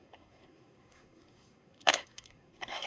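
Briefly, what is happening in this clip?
Clicks and light rattles of cables and a small circuit board being handled on a desk.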